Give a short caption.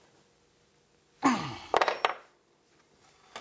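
Metal lathe parts and hand tools being handled on a wooden workbench: clinks and scattered knocks.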